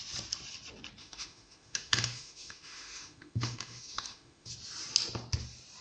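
A sheet of origami paper being folded and creased by hand: soft rustling and crinkling, with a few short, sharper clicks as the fold is pressed flat.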